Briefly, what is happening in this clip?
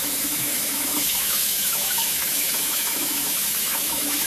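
Kitchen faucet running steadily into a stainless steel bowl of water in a sink, with splashing and small sounds of hands rubbing a fish fillet under the stream as it is rinsed clean.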